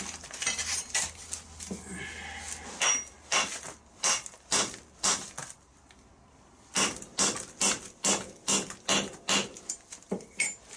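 Steel hammer driving a drift against the seized pin of a classic Mini rear radius arm's handbrake quadrant. The blows are sharp and metallic and come in two runs: about five spaced half a second apart, then after a short pause about eight in quicker succession, as the rusted pin starts to move.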